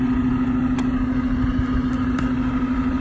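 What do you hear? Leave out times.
Snap pops (bang snaps) thrown down onto asphalt, cracking one at a time: about five sharp cracks spread out.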